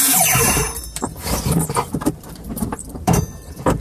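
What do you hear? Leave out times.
Metabo mitre saw making six short cuts through a wooden board.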